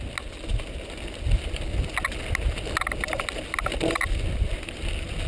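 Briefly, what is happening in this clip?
Mountain bike riding fast down a dirt singletrack, heard from a helmet-mounted camera: wind buffeting the microphone and tyres on dirt make a low rumble that swells and fades.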